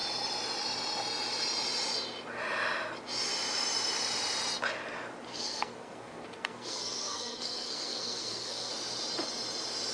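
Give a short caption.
Breath blown through a plastic straw into glitter putty slime, inflating it into a large bubble: a steady, breathy hiss of air in several long blows with short breaks between them.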